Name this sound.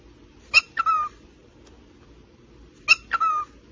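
cockatiel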